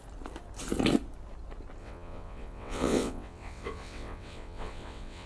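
Close-miked eating sounds: rice porridge slurped from a wooden spoon, twice, about half a second in and again about two and a half seconds in, with chewing and small mouth clicks between.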